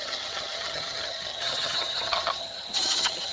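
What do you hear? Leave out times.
Cordless electric ratchet running, spinning oil pan bolts in.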